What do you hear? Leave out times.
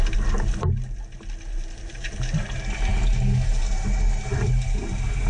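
Underwater sound picked up through a camera's waterproof housing: a loud, low rumble of water and handling noise.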